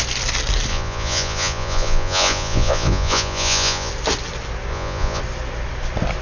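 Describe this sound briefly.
Clear plastic shrink wrap being torn and crinkled off a sealed cardboard trading-card box, with a few sharp knocks as the box is handled on the table.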